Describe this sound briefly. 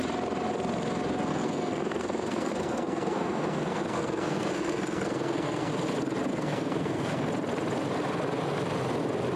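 MV-22 Osprey tiltrotor with its prop-rotors tilted up in helicopter mode, flying low overhead and descending to land: a loud, steady rotor and turbine drone.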